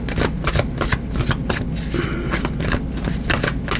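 A deck of tarot cards being shuffled by hand: a quick, irregular run of flicks and slaps as the cards slide against each other, thickest near the end.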